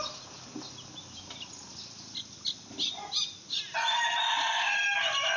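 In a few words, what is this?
rooster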